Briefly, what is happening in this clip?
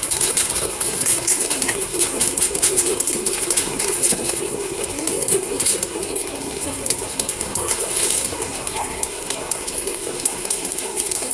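Wood fire crackling, with scattered sharp pops and spits as burning fat drips from a flaming lump of lard on a skewer onto a roasting suckling pig and the coals. A low steady drone runs underneath.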